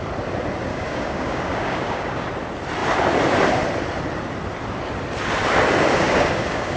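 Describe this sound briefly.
Wind-driven waves breaking and washing up a sandy river shore.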